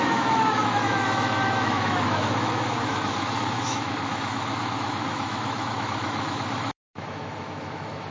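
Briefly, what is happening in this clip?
Truck-mounted mobile crane running under load, its engine note carrying a whine that rises and falls in pitch as the lift is worked.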